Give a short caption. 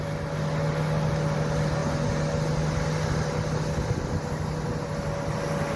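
Bucher CityCat 5000 street sweeper working, its diesel engine and sweeping gear running steadily with a low hum.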